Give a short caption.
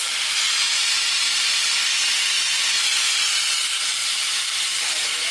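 Oxy-fuel gas torch flame hissing steadily as it heats a flat steel bar.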